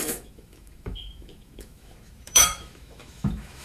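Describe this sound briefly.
Eating noises close to the microphone.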